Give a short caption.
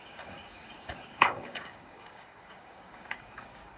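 Sheet-metal drip-edge flashing being handled and worked with tin snips: a few separate sharp snaps and knocks.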